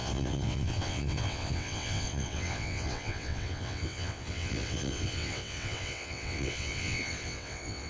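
Freight train of pear-shaped bulk tank wagons rolling away, its rumble fading as it recedes, with thin high wheel squeal.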